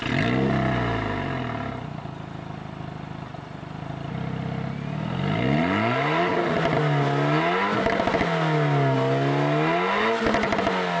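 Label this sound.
car engine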